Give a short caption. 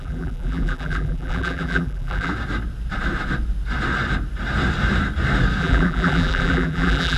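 Automatic car wash: a spinning cloth brush slapping and scrubbing across the car amid spraying water and running wash machinery.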